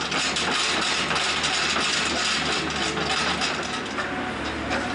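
Construction machinery at work: a compact excavator and a piling rig running with a steady low engine hum, under a rapid clatter of knocks and rattles that thins out near the end.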